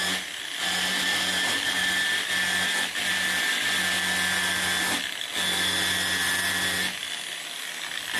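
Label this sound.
angle grinder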